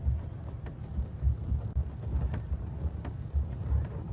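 Open game-drive vehicle moving over rough bush track, a lumpy low rumble with wind buffeting the microphone and a few short knocks from bumps.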